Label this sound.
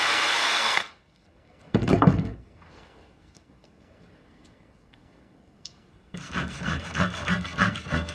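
cordless drill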